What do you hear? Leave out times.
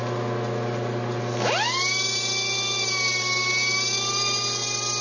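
Metal lathe motor running with a steady hum.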